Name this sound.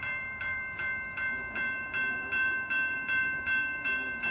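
crossing bell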